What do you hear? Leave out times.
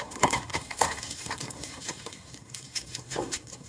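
Boiled crayfish, corn cobs and potatoes tumbling out of a perforated aluminum steamer basket into disposable aluminum foil pans.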